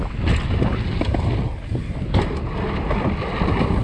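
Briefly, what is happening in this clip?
Wind buffeting a GoPro camera's microphone at riding speed, over the rumble of a Canyon Torque mountain bike's tyres on dirt and wooden boardwalk planks. Repeated rattles and clacks come from the bike running over bumps and plank edges.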